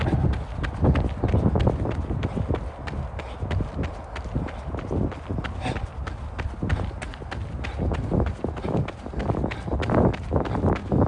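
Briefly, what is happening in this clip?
Running footsteps crunching on a gravel path in a quick, even rhythm.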